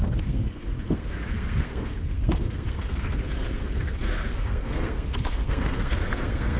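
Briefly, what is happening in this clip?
Wind buffeting the microphone and a mountain bike's tyres rumbling over a dusty dirt trail at speed, with scattered sharp clicks and knocks as the bike hits bumps.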